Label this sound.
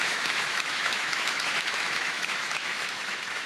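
applause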